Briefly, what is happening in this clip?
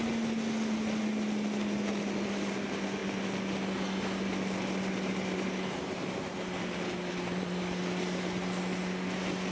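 Yamaha R1 inline-four engine at highway cruise over a steady rush of wind.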